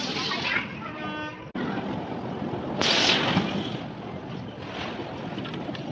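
Electric bumper cars running around the arena floor: a steady rumbling noise, with a short horn-like tone about half a second in.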